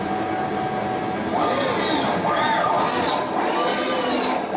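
Servo motors and gearboxes of a Fanuc M-900iA industrial robot arm whining as the arm moves, over a steady hum. From about one and a half seconds in, the whine rises and falls in pitch several times as the axes speed up and slow down.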